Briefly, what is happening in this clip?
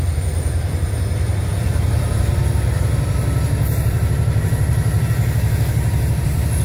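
Covered hopper cars rolling slowly past in a low, steady rumble.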